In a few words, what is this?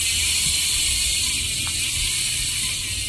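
bicycle freehub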